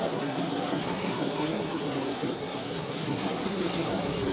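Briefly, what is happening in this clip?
CH-53 heavy-lift helicopter flying overhead with an underslung armoured vehicle, its rotor and turbines making a steady, even noise.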